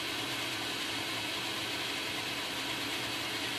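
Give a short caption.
A few light clicks and knocks.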